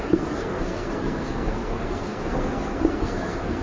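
Marker pen writing on a whiteboard: a string of short, faint strokes as an arrow and a word are drawn, over low room hum.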